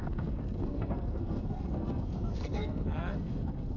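Strong wind buffeting the microphone in a steady low rumble, with a brief voice falling in pitch a little before the end.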